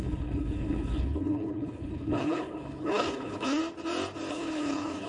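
Coyote-swapped Mustang's 5.0 L V8 idling through a Corsa Extreme exhaust, then revved in several quick blips about two seconds in, the revs falling back toward idle. Heard from inside the car.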